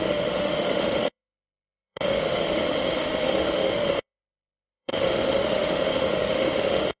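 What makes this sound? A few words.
machine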